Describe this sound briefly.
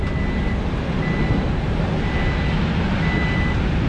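Heavy diesel earthmoving machinery, a large SANY SY500 hydraulic excavator and dump trucks, running with a steady low drone, while a backup alarm beeps over and over in one high tone.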